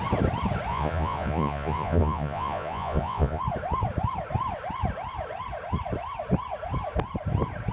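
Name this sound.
fire engine siren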